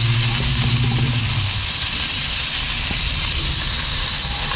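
Margarine melting and sizzling in a hot wok, a steady frying hiss. A low steady hum underneath fades out about one and a half seconds in.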